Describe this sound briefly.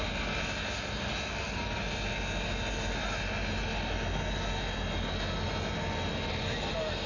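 Union Pacific Big Boy 4014 steam locomotive and its train rolling slowly past: a steady low rumble with whining tones over it, and a crowd talking alongside.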